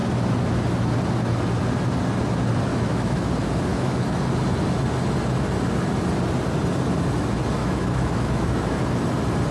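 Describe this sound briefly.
MPS EF510 eight-colour flexographic label press running in production: a loud, steady, even rushing noise with a faint low hum underneath.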